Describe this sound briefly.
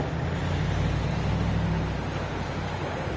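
City street traffic: a steady wash of road noise.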